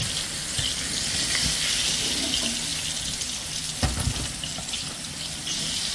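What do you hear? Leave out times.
Hot cooking oil sizzling steadily in a frying pan, with a few soft knocks as fried chicken wings are set down on a paper-towel-lined plate.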